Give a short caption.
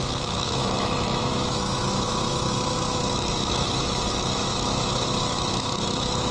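Small hovercraft's engine and air propeller running steadily at speed over snow.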